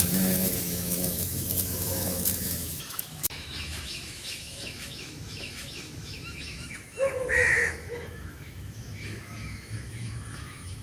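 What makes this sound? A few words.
bird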